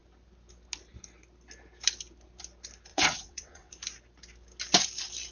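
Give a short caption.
Scattered short handling noises, light knocks, scrapes and rustles, as the camera is moved about over a kitchen counter.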